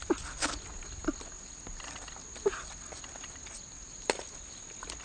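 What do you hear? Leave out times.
Wooden stick scraping and jabbing in wet mud and gravel under a boulder, giving scattered clicks and scrapes.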